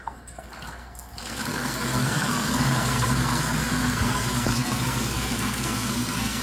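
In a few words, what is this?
shower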